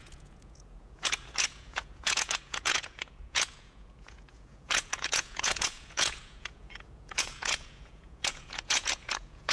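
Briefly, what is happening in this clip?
Rattling call for whitetail deer: clusters of sharp clacks and rattles in bursts with short pauses between, the sound of two bucks sparring, used to draw in a buck during the rut.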